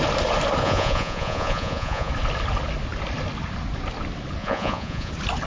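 Water splashing, loudest in the first second, then settling into a quieter, steady trickling wash.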